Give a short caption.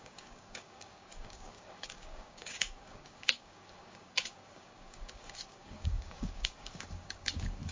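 Scattered light clicks, taps and soft thumps of cats playing with a toy ball dangled on a string into a cardboard scratcher bowl, with a faint steady hum underneath.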